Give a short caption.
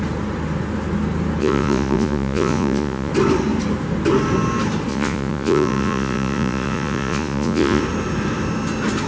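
Electric hydraulic pump motor of a two-post car lift running steadily as it raises a car body off its engine.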